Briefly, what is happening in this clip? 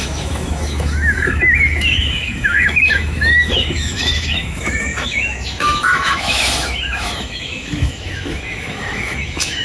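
Small birds chirping and twittering on and off in the background.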